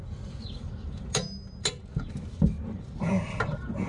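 Click-type torque wrench on a brake caliper bolt: two sharp metallic clicks about half a second apart, a sign that the 110 N·m setting has been reached. A dull knock follows, then a short rough grunt-like sound near the end.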